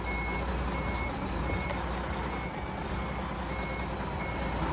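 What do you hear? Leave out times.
Hino Profia tractor unit's diesel engine running under load as it reverses a container semi-trailer up a steep slope, revving up and easing off several times.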